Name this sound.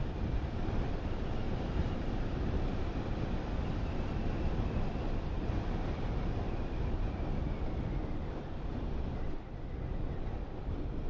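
motorcycle wind noise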